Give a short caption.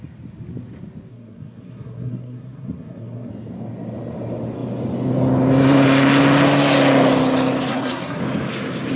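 Volkswagen Amarok rally pickup's engine revving hard on a gravel stage, its pitch rising and falling, with dust-road and tyre noise. It drops back for a while.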